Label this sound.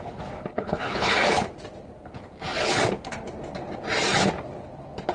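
knife cutting paper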